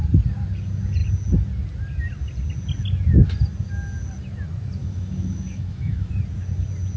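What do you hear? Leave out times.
Wild birds chirping.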